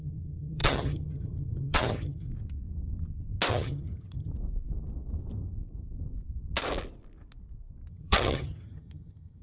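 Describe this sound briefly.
Semi-automatic AR-15 rifle in .223 Wylde with a 16-inch barrel, firing sharp single shots.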